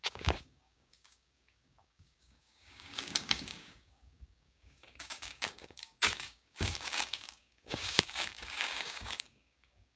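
Crinkling and rustling in several bursts as an Old English Sheepdog puppy mouths and drops a soft fabric toy, with a few sharp taps on a hardwood floor.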